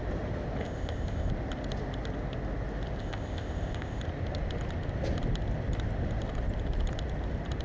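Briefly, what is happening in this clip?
Wind buffeting the microphone over a steady outdoor rumble of vehicles, with faint scattered clicks.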